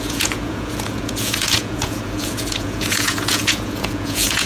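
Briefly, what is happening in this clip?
Pages of a paperback comic book being opened and turned by hand.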